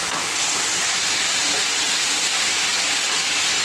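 Wooden spatula stirring and scraping a sticky grated-coconut and jaggery mixture around an aluminium pan, a stroke roughly every half second, over a steady sizzling hiss as the mixture cooks down and thickens.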